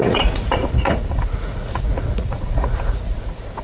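Scattered light metal clicks and knocks as the steel end fitting of an over-the-wheel tie-down strap is worked into a steel E-Track rail. The fitting is not clipping in easily.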